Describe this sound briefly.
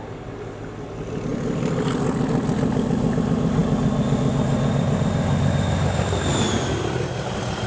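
Class 37 diesel locomotive with its English Electric V12 engine, approaching and passing at speed, its engine note and a high whine growing steadily louder.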